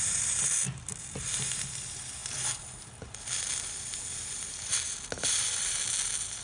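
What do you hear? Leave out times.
Soldering iron melting solder along the copper-foiled interior seams of a stained glass lamp shade: the flux and molten solder sizzle.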